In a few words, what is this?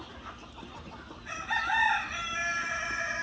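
rooster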